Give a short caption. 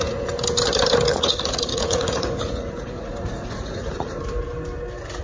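Electric hand mixer running with its beaters in a plastic bowl of butter-and-sugar cookie dough: a steady motor hum.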